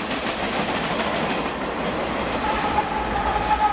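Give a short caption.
Freight cars rolling past with a steady rumble and clatter of wheels over the rail joints.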